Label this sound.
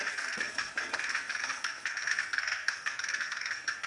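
applause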